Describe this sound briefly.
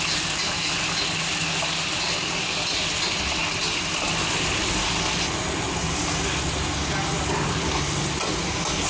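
Hot oil sizzling steadily in a wok as deep-fried battered chicken pieces are lifted out with a metal strainer ladle.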